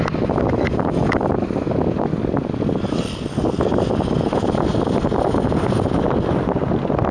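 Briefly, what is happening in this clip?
Strong wind buffeting the microphone, the loudest sound, over the engine of a motocross dirt bike running on the track.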